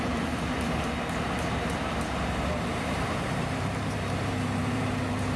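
Loud, continuous noise of heavy diesel construction machinery running, with a steady low engine hum that shifts a little higher in pitch about two and a half to three and a half seconds in.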